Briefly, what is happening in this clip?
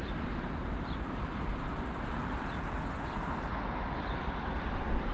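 Jet engines of a four-engine Airbus A340 airliner at taxi power, heard across an airfield as a steady whine and rush.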